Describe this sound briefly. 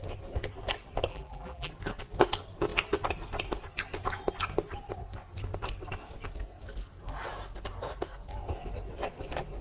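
A man chewing mouthfuls of rice and curry close to the microphone, with frequent wet smacks and clicks of the mouth.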